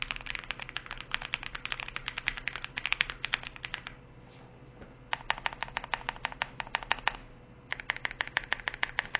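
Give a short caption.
Typing on a Wuque Studios Mammoth 75 mechanical keyboard: Epsilon switches lubed with 205g0 on a polycarbonate plate, GMK Hennessey keycaps, OwlStabs stabilizers, case and plate foam but no PE foam.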